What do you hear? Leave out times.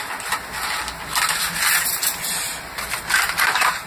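Stiff plastic packaging of a fishing lure crackling and crinkling as it is handled and pried open, in three bursts of crackles with sharp clicks.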